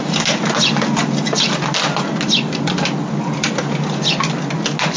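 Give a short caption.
Thin plastic nursery pot crackling and clicking irregularly as it is squeezed and handled to free a plant.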